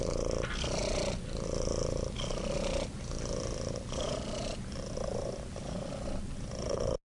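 Grey Scottish Fold cat purring steadily as it lies relaxed on its back, the purr pulsing in and out with each breath. It cuts off suddenly near the end.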